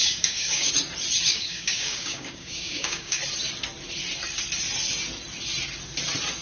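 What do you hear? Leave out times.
Long metal ladle stirring boiling milk in a large iron karahi, scraping and clinking against the pan now and then over a steady hiss.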